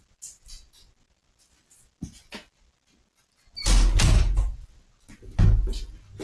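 Five-week-old kittens scampering on a rug right at the microphone. It is nearly quiet at first with a couple of faint ticks, then there are two loud thumps with rustling, about three and a half and about five and a half seconds in, as a kitten comes up close to the camera.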